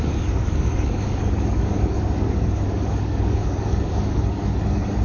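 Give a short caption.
Dasmesh combine harvester running steadily under load while harvesting paddy: a loud, even engine-and-machinery hum.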